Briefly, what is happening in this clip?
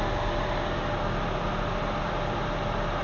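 Steady drone of a single-engine light aircraft's engine and propeller in cruise descent, heard from inside the cockpit.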